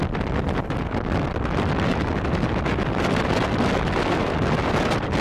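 Strong wind buffeting the microphone, a loud, gusty rush of noise that does not let up.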